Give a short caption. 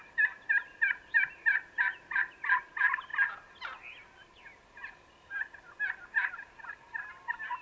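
Gould's wild turkeys calling: long runs of rapid, evenly spaced yelps and clucks.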